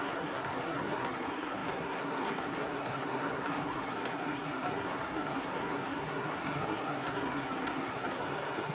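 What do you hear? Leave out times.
HP DeskJet 3755 all-in-one feeding a sheet through its scanner during a scan: a steady motor whirr with several steady tones.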